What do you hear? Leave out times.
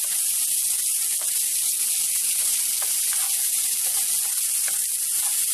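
Chopped onion, a jalapeño and dried chiles de árbol sizzling in hot oil in a nonstick frying pan: a steady, high hiss. A spatula stirs and scrapes through the onion, adding a few light scrapes.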